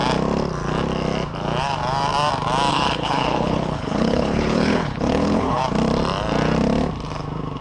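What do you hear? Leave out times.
Dirt bike engine heard from on board, revving up and down with the throttle.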